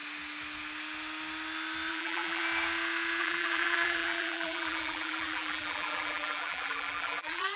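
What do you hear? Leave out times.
Handheld rotary tool with a small abrasive cut-off wheel cutting through a metal handle bar clamped in a vise.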